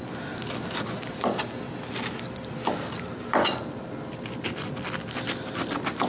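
Kitchen knife scraping the eyes out of a peeled pineapple: scattered short scrapes and taps, the sharpest about three seconds in.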